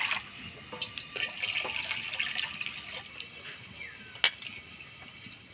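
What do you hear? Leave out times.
Water pouring and splashing into a pot of potatoes being readied for boiling.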